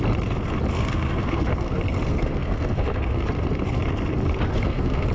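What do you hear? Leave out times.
Steady wind rumble on the microphone mixed with tyre and road noise from an electric scooter riding along at speed.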